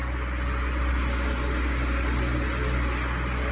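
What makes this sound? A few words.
fluorescent lamp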